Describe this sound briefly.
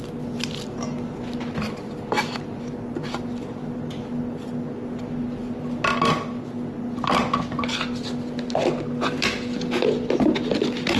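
Spatula scraping and knocking against a stainless steel mixing bowl while stirring a thick, wet oat mixture, in irregular strokes over a faint steady hum.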